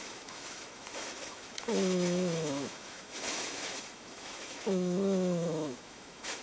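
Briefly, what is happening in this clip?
An Exotic Shorthair cat snoring in her sleep.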